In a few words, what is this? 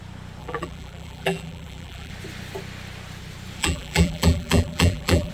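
hammer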